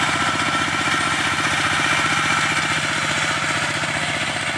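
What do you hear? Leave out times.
Small engine of a walk-behind hand tractor running steadily as it works a ploughed field.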